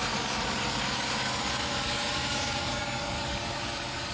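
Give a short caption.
Multirotor agricultural spray drone's propellers buzzing steadily in flight, fading gradually as it flies away.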